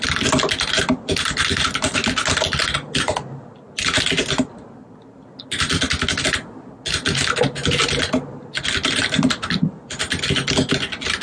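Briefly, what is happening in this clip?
Typing on a computer keyboard.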